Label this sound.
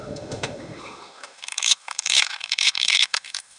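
office chair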